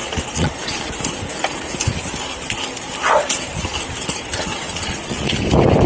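Footsteps of someone walking on an outdoor path, an uneven series of soft thuds, with a louder rustle near the end.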